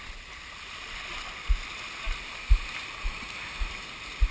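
Dull low thumps, about two a second in walking rhythm, starting a little under two seconds in, from a GoPro in its housing jolting as it is carried by someone walking barefoot. Underneath is a faint steady hiss of small waves washing over the sand.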